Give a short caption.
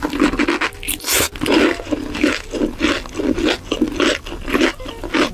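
Crispy fried chicken being bitten and chewed close to the microphone.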